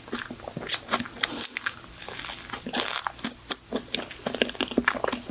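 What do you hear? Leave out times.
Close-miked biting and chewing of a soft, cream-filled folding cake: a dense, unbroken run of quick mouth clicks and smacks.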